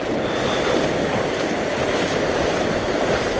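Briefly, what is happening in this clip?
Small surf breaking and washing around a kayak as it comes ashore through the shallows, heard close to the water.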